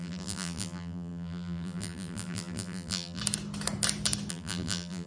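Ignition coil from a Ford flathead, jumpered to a battery, firing a grounded spark plug: irregular sharp snapping clicks as sparks jump the plug gap each time the jumper wire touches the coil post. There are a few clicks at first and many quickly from about one and a half seconds in. The blue spark shows the coil works.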